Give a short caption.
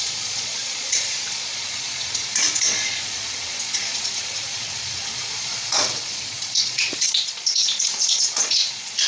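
Malpua batter deep-frying in hot oil in a steel kadai.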